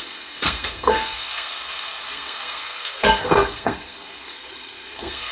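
Jackfruit cheesesteak filling sizzling in a skillet under an upside-down pan used as a lid, with a little water added to steam-melt the cheese: a steady soft hiss. A few short knocks and handling noises come about half a second in and again around three seconds in.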